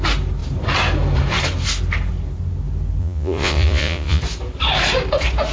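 Rustling and handling noises of cloth being moved, in short bursts in the first two seconds and again more busily in the second half, over a low steady hum.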